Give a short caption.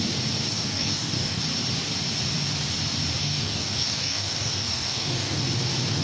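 Steady background noise of an aquarium hall: a low rumble that swells and eases slightly, under an even hiss and a thin, steady high whine.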